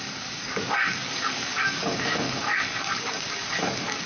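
Minced garlic sizzling in olive oil in a pan, with a spatula stirring it in several short scraping strokes.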